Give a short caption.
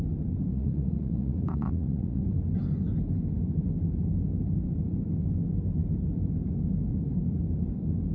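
Steady low rumble of an Airbus A320neo's cabin in flight: engine and airflow noise heard from a window seat over the wing.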